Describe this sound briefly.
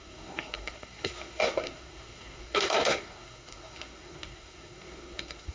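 Scattered clicks of intercom keys being pressed and the handset being handled.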